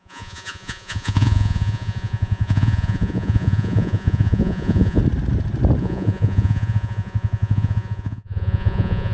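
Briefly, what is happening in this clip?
Motorcycle engine running on the move.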